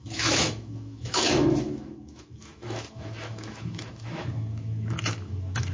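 Clear plastic film rustling and crinkling as it is handled and pressed over a compressor's two open cylinder bores: two loud rustles near the start, then a run of small crackles.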